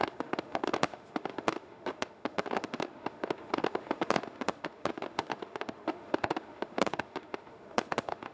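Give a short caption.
Aerial fireworks bursting.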